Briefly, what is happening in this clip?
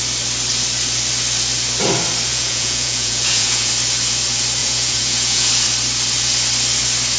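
Cubed bacon sizzling in a hot skillet, a steady frying hiss.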